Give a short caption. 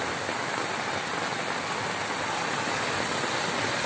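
Heavy rain pouring down steadily.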